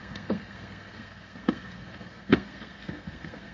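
Several sharp plastic-on-glass clicks and knocks as the blender's green motor head is handled and seated on its glass chopper bowl, the loudest about two and a half seconds in. The motor is not running.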